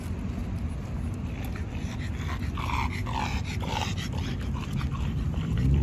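A small dog whimpering in a quick run of short, high cries about halfway through, over a low steady rumble. Near the end a low motor hum starts and rises in pitch.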